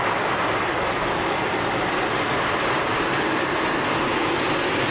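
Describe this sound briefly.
Boeing 767-300's twin jet engines running at taxi power as the airliner rolls slowly past.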